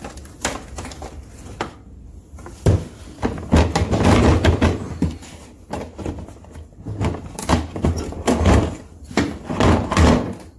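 Hard plastic Ryobi LINK modular tool boxes being pushed, slid and knocked together by hand to test the latch that locks one onto another, which is not catching consistently. Faint clicks at first, then from about two and a half seconds in, repeated clusters of plastic clunks, scrapes and thunks.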